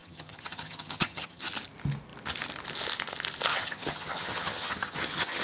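Plastic mailing envelope crinkling and crackling as it is handled and opened by hand, getting denser and louder from about halfway through.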